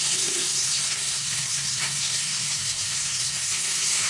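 Sliced onions sizzling in hot mustard oil in a kadai, a steady frying hiss, while a silicone spatula stirs them.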